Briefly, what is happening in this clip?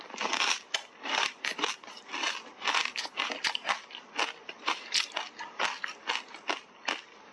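A block of ice coated in matcha tea powder being bitten and chewed: rapid, closely packed crunching and cracking of ice between teeth.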